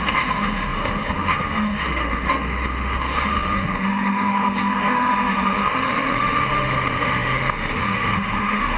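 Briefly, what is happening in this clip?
Engine of a tube-chassis 4x4 offroad buggy running under load and revving up and down as it crawls over rocks and through mud, heard from a camera mounted on the buggy, with frequent knocks from the chassis.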